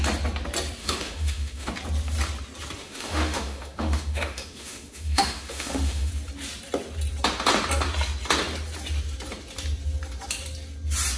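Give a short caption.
Irregular clinks, knocks and rattles of rusty steel parts and wiring being handled and pulled on a stripped motorcycle frame.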